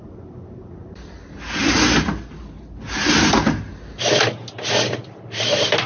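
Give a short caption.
Household handling sounds: two long swishes.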